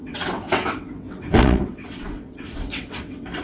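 A wooden kitchen cabinet door shut with one sharp bang a little under one and a half seconds in, among lighter clicks and knocks of items being handled.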